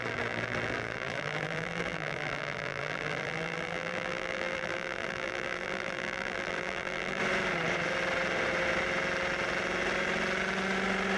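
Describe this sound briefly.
Radio-controlled buggy's motor and drivetrain whining as it runs along a road.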